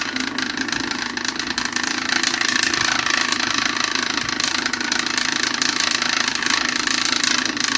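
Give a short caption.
Magnetic stir plate running with its stir bar spinning in a glass flask of liquid.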